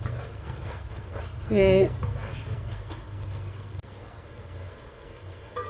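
Wooden spoon stirring and scraping a thick onion-tomato masala with ginger-garlic paste in an aluminium pot as it fries, over a low steady hum.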